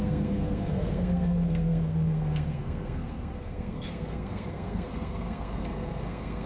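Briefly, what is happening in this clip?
Scania N230UD double-decker bus heard from inside the passenger saloon while driving: its five-cylinder diesel runs with a steady low drone.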